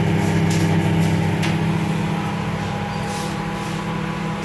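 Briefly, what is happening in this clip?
Scandomestic microwave oven running: a steady hum from its fan and motor.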